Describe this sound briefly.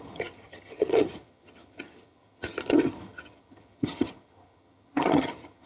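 Hard plastic knocks and clicks as the clear dust container of a Bosch Runn bagless vacuum cleaner is handled and fitted back into the vacuum's body. The knocks are irregular.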